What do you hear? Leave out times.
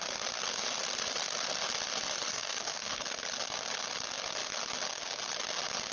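Ground firework fountain burning.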